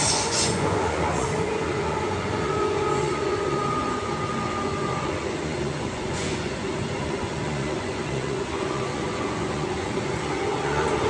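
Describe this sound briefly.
Transperth A-series electric railcar heard from inside the carriage while running.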